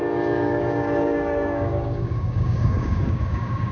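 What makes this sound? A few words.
freight train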